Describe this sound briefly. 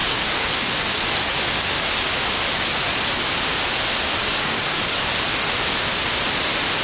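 Loud, steady white-noise hiss, even and unchanging, brightest in the high range.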